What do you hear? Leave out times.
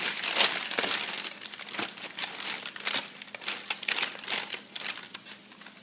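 A large plastic bag of tortilla chips crinkling and crackling as a baby's hand grabs and paws at it. The crinkling comes in uneven bursts.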